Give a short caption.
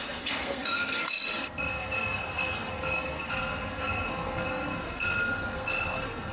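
Level-crossing warning bell ringing.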